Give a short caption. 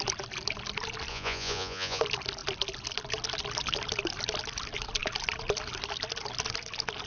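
Water flowing and trickling steadily, with a wavering gurgle running underneath.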